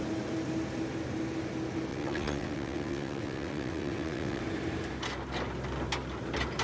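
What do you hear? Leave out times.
Komatsu PC78US mini excavator's diesel engine running steadily with a constant droning tone while the bucket digs a trench in gravel and clay.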